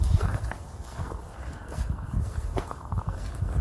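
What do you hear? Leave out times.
Footsteps on a gravel path at a regular walking pace.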